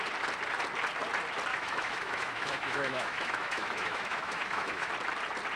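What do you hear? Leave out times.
A large audience applauding steadily, with scattered voices in the crowd.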